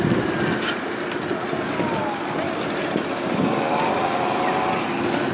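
A motorboat engine running steadily at one even pitch, with wind and water noise.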